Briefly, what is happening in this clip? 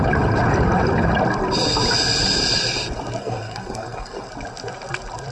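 Scuba regulator breathing heard underwater.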